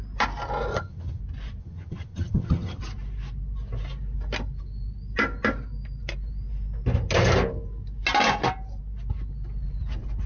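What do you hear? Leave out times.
Metal spoon scraping and clinking against an aluminium cooking pot, a few sharp clinks spread out.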